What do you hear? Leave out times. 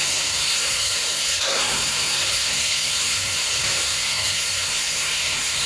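Steady hiss of a pot of mung beans boiling hard on a gas burner, with scattered knocks of a spoon against the pot while it is stirred.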